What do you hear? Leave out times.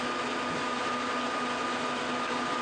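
Steady mechanical hum of running equipment and cooling fans.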